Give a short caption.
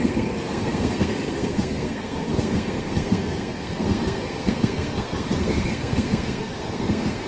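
Passenger coaches of an express train running through a station at speed without stopping: a steady rumble with rhythmic clickety-clack of wheels over the rails.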